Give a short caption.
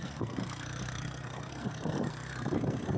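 Small motorcycle engine running at low revs, a steady low hum, with scattered knocks and rattles from riding a rough dirt track.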